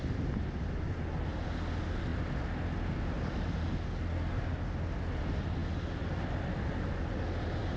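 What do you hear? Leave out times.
Wind buffeting the microphone of a fast-moving inline speed skater, over the steady rolling of skate wheels on asphalt, with a few brief knocks.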